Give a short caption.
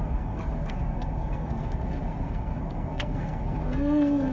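Steady low hum of a car running, heard from inside its cabin.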